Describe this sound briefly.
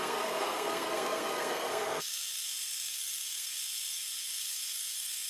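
Handheld gas blowtorch flame hissing steadily as it heats small steel grub screws for silver brazing.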